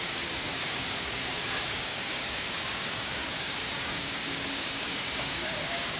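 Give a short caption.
A steady, even rushing noise at a constant level, with faint voices in the background.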